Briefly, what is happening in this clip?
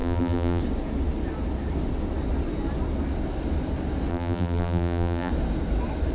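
Steady low rumble of a London double-decker bus in motion, heard from inside the passenger deck: engine drone and road noise without a break.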